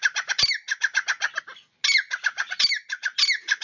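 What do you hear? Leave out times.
Caged francolin (teetar, a partridge) calling loudly.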